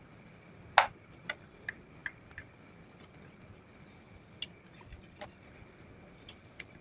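Light, irregular clicks and ticks of a reversing-camera cable and its plastic RCA plugs being handled, the sharpest about a second in.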